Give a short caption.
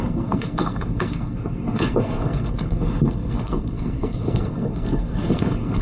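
Light, scattered clicks and taps of a small pocket-knife tool and fingers on a laptop's plastic keyboard and keyboard deck while a keyboard screw is backed out and the keyboard is worked loose.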